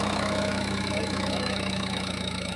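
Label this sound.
tractor engine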